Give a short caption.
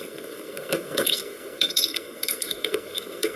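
A hand tool clicking and scraping on a metal assembly as a part is worked loose: irregular small clicks, some in quick clusters.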